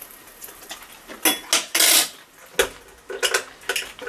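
Metal spoon clinking and scraping against a dish: a run of sharp, separate clinks starting about one and a half seconds in, one a little longer about two seconds in.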